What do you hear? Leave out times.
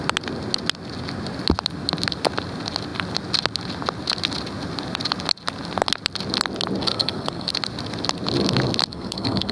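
Heavy storm rain pouring down, with many sharp taps of drops striking a nearby surface.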